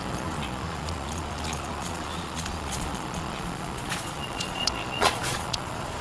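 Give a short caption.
Scattered light footsteps and small handling clicks over a steady low hum.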